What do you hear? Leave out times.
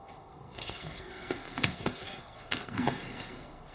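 Headphone packaging rustling and crinkling as it is handled, with several sharp taps and clicks.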